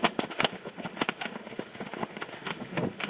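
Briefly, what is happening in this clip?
Mountain bike riding over a bumpy dirt trail, heard through a handlebar-mounted phone in a waterproof case: continual irregular rattling and knocking from the bike and mount over the bumps, with rumbling tyre noise.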